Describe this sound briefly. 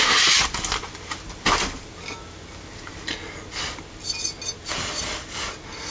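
Small hard keyboard parts being handled by hand on a desk.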